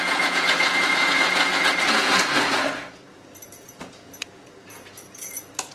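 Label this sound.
mixer grinder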